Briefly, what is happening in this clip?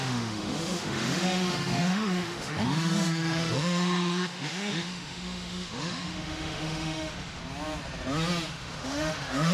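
Micro dirt bikes racing past, their small engines revving up and down as riders come through one after another, several engines overlapping at once.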